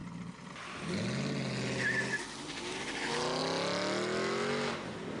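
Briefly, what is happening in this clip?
Aston Martin V12 Vantage's V12 engine idling steadily, just woken from long storage.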